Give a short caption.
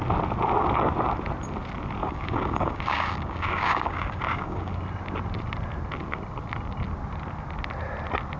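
Raleigh Redux bicycle tyres rolling over an icy, snow-crusted path, with irregular crackling and crunching as the tyres break the ice crust over the steady rolling noise.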